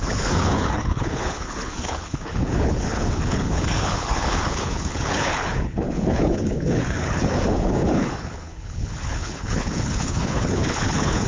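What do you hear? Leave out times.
Wind buffeting the microphone and skis hissing and scraping over packed snow during a downhill ski run.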